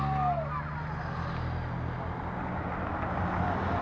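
Race-convoy motor vehicles passing close: a steady engine hum with rushing tyre and wind noise. The escort motorcycle and the team cars with bikes on their roofs go by.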